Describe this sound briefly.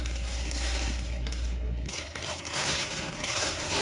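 Clear plastic LEGO parts bag crinkling as it is handled and opened, with light irregular clicks of small plastic pieces spilling out.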